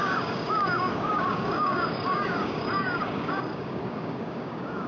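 Several crows cawing, many short caws overlapping in quick succession, which die away about three seconds in, over a steady outdoor background hiss.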